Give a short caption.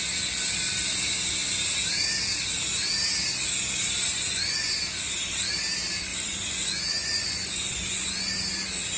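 Small toy RC helicopter's electric motors and rotors whirring in flight.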